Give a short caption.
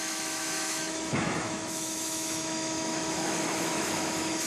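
Hydraulic press power unit running: a steady pump whine with overtones, broken by several louder rushes of hiss, while the system pressure on the gauges climbs.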